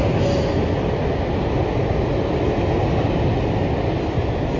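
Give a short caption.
Freight train of VR Transpoint wagons passing on the track overhead.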